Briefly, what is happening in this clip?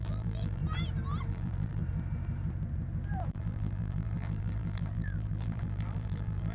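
A motor vehicle's engine running steadily and loudly.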